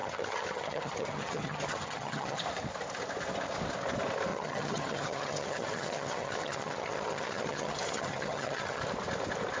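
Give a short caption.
Lifted E-Z-GO golf cart on 22-inch tires driving along a rough dirt trail: the steady rumble and rattle of the cart, with the tires crunching over leaves and gravel.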